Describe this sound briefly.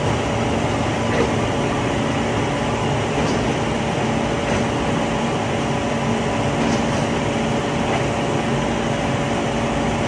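Horyong PE700 moving-ladder truck running its lift as the platform travels up the extended 66 m ladder: a steady mechanical hum with a few held tones.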